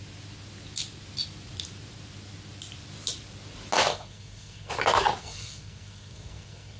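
Small handling noises from phone accessories: a few light plastic clicks, then a sharp knock about three and a half seconds in as the earphones are set down on the table. About a second later comes a short rustle and clatter as a cable is taken out of the cardboard box.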